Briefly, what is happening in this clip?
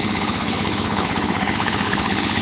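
Small single-cylinder diesel engine running steadily under load, driving a rice threshing machine as sheaves are fed into its drum.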